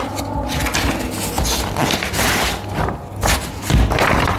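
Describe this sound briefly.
A stack of paper sheets rustling as it is leafed through by hand and a page is set down, in several short rustles.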